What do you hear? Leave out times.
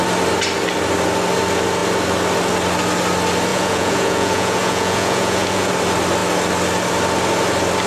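Bobcat skid-steer loader's engine running steadily while it powers a hydraulic concrete mixer bucket.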